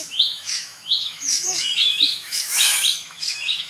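Birds chirping, short high chirps repeated every half second or so.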